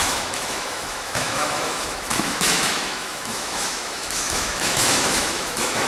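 Boxing gloves thudding and slapping irregularly on gloves, headguards and bodies during sparring, several blows landing at uneven intervals, with voices in the background.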